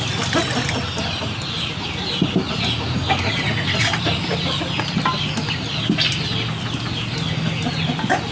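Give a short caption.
Chickens clucking in the background throughout, with a few sharp metallic knocks from an aluminium cooking pot and its lid being handled.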